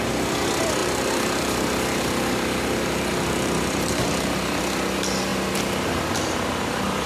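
A small engine running steadily, a constant droning hum, with a couple of faint clicks about halfway through.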